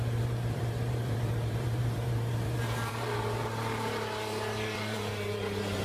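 Blade-type wood sawdust crusher, driven by an electric motor, running at speed with a steady deep hum. About three seconds in, wood is fed into the hopper and the sound changes, with higher tones that shift in pitch as the blades chip it into sawdust.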